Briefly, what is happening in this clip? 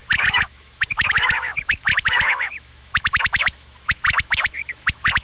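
Quail calling over and over in quick clusters of short, sharp notes, with a few brief pauses: a batair call recording of the kind played to lure quail.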